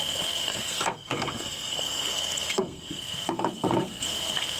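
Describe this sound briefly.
Camping gear and food being handled on a pickup's tailgate: scattered knocks, clunks and rustles.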